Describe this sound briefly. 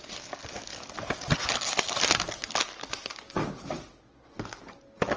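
Plastic shrink-wrap and foil card packs crinkling and tearing as trading-card boxes are unwrapped and the foil packs are pulled out and stacked. The rustling comes in irregular bursts with short lulls and an occasional knock.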